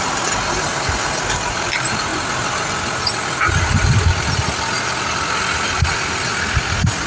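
Steady distant hum of vehicle or engine noise, with a few short clicks and low thuds on the microphone, clustered about three and a half seconds in and again near the end.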